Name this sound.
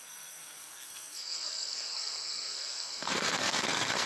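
insects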